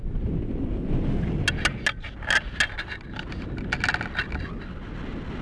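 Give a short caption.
Airflow buffeting an action camera's microphone in flight under a tandem paraglider: a loud low wind rumble that swells and fades.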